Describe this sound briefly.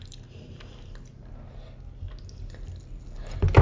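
Close-miked eating: chewing and mouth sounds with scattered clicks of dishes and cutlery, and a few louder knocks, over a faint steady low hum.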